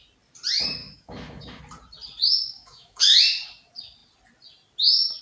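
Canaries chirping: a string of short, high, sharp calls, a few much louder than the rest, with a soft low rustle a second or two in.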